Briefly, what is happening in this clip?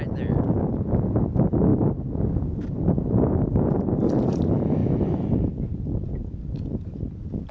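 Heavy wind buffeting the microphone, a loud rumbling rush, with water splashing as a largemouth bass is grabbed and lifted out at the boat's side.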